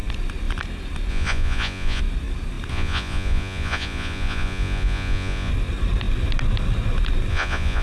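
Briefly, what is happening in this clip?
Car ride heard from inside the cabin: a steady low road rumble, with scattered sharp clicks and rattles at irregular times.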